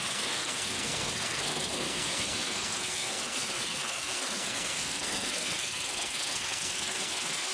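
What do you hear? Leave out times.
Sandblaster blasting marble: a steady, loud, high hiss of compressed air and abrasive grit.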